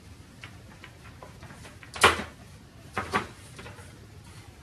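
Loose wooden tray parts knocking against each other and the workbench as they are handled. There is one sharp knock about two seconds in, then two softer knocks about a second later.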